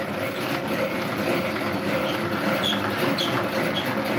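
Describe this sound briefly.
Hand-cranked rotary egg beater turning in a bowl.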